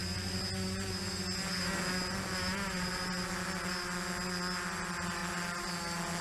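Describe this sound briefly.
Quadcopter's electric motors and propellers heard close up from the camera mounted on the craft: a steady buzzing hum of several tones that drift up and down in pitch as the motors change speed, with a thin high whine above it.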